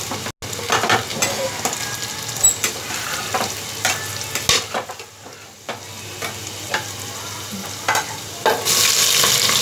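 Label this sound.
frying oil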